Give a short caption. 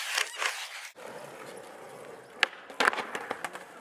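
Skateboard wheels rolling over the park's paved surface, with the board's sharp clacks from trick pops and landings several times.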